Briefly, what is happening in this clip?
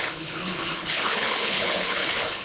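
Water running from a bathroom wall tap, with splashing as a person washes his face.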